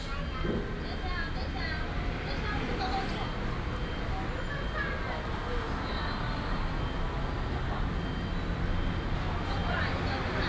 Boguan Rd., North Dist., Taichung City - At the junction of the snack bar
At the junction of the snack bar, Traffic sound
22 March 2017, 13:53